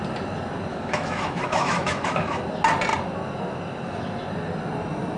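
Metal cookware and utensils clattering: a run of clinks and knocks for about two seconds, ending in one sharp, loud clank, over a steady background hiss.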